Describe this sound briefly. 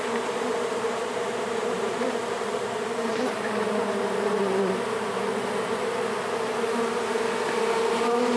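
Honeybees buzzing in a dense, steady hum at the hive entrance of a newly hived colony, with bees fanning as it settles in. A few louder swells come through.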